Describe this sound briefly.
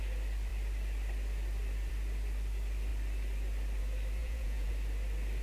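Steady engine drone and rushing wind and water of a small boat under way at sea.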